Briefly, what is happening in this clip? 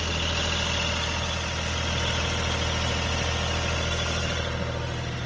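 Renault tractor's diesel engine idling steadily with its bonnet off.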